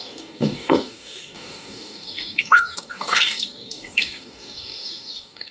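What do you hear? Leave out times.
Clay bowl and serving utensils knocking and clinking, about half a dozen sharp strikes spread over the time, one with a brief ring, with birds chirping in the background.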